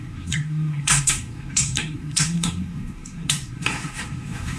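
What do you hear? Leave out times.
A person chewing and biting spicy seafood close to the microphone.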